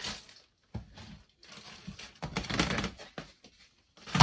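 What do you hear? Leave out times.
Rummaging through plastic storage boxes and bags: rustling and knocking in several short bursts.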